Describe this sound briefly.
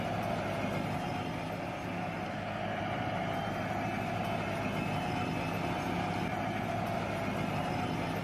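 Toy tracked excavator running.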